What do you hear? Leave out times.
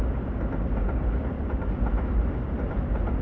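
Freight train of tank wagons rolling past at speed: a steady, loud rumble of steel wheels on the rails.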